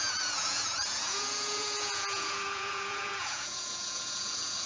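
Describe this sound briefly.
Huina 580 RC excavator's electric motors whining as it tracks and swings, the pitch rising, holding and falling with each move, with brief pauses between moves.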